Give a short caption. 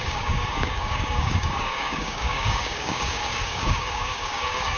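Electric mountain bike climbing a forest track: a steady motor whine over tyre noise on dirt and dry leaves, with uneven low rumbles of wind on the microphone.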